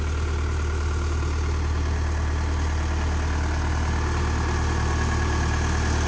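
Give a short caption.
JCB 210S backhoe loader's diesel engine idling steadily.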